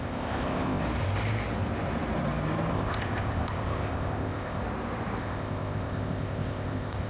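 C6 Corvette's V8 driven hard through an autocross course, the engine note rising and falling as it accelerates and slows between the cones. A few faint sharp clicks sound about halfway through and again near the end.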